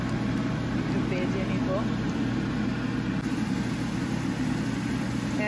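Breaded chicken strips shallow-frying in hot oil in a pan, over a steady low hum.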